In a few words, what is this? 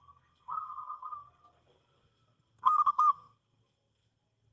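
zebra dove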